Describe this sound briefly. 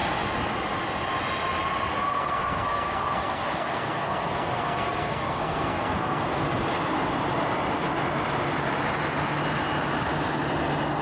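Jet engines of a taxiing Airbus A320 at low taxi power, a steady rushing whine.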